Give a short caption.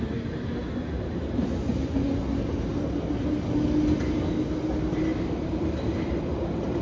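London Underground 1973 Stock Piccadilly line train pulling away from a platform: electric traction motors whining and rising slowly in pitch as it accelerates, over the rumble and clatter of its wheels.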